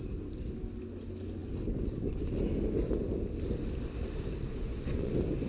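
Strong wind buffeting the action camera's microphone, a loud, steady low rumble.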